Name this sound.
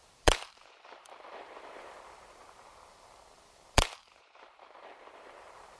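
pistol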